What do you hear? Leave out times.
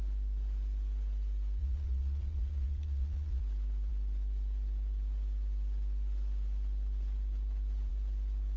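Steady low electrical hum with a faint hiss, unchanging throughout: mains hum picked up by the recording setup.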